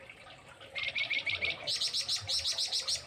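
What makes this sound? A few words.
songbird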